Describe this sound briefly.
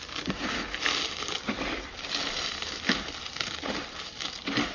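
Green pasted gym chalk blocks being crushed: a dense, continuous run of crunches and crumbly crackles, with sharper snaps here and there.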